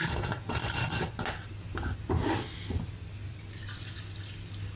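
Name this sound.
glass jar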